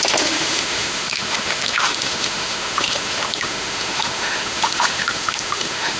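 Light splashing and trickling of lake water around a hand and a large fish held in the water beside an aluminium boat hull, the fish being revived before release. A sharper splash comes right at the start, then small scattered splashes and drips.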